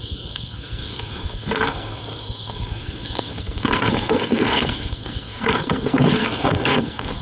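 Coil of weighted pond airline hose being gathered up and handled beside a plastic bucket: a few short rustles and knocks, one about one and a half seconds in and a cluster in the second half. Behind it a steady chirring of insects.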